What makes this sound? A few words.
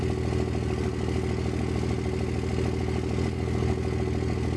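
machine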